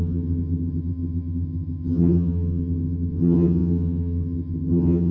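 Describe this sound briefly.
Harley-Davidson Sportster 883 Iron's air-cooled V-twin running through a freshly fitted Supertrapp 2-into-1 SuperMeg exhaust, idling with four quick throttle blips.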